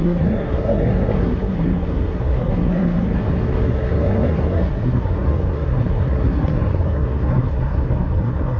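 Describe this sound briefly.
Honda Civic RS Turbo's 1.5-litre turbocharged four-cylinder engine under full-throttle acceleration, heard from inside the cabin.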